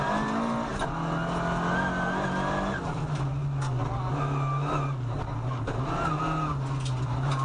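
Rally car engine heard from inside the cabin, running hard on a gravel special stage. Its pitch drops about three seconds in, then rises and falls with the throttle, under steady tyre and road noise with short clicks of gravel striking the car.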